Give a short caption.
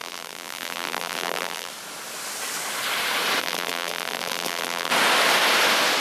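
Ocean surf washing up a beach, a wave rushing in and foaming around a rock.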